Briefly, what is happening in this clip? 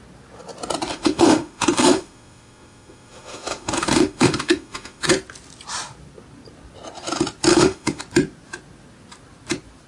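Carving gouge slicing shavings from a turned wooden lampshade by hand.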